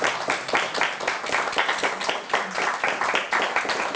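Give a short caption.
Audience applauding, many hands clapping at once.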